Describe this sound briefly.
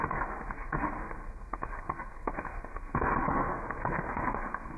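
Wood fire crackling, with dense irregular snaps and a few louder pops as embers burst and throw sparks.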